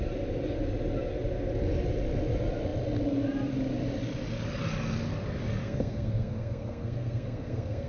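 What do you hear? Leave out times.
Wind buffeting the microphone while riding a bicycle: a steady, ragged low rumble.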